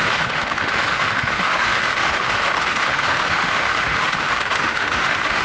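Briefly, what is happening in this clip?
Steady engine and road noise of a vehicle being driven, an even rushing sound with no change in pitch or level.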